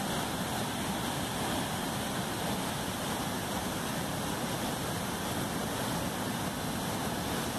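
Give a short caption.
Wide river waterfall pouring over a broad ledge into a churning pool: a steady, unbroken rush of falling water.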